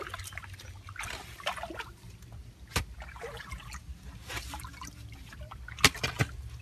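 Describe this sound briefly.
A hoe chopping into a clay bank.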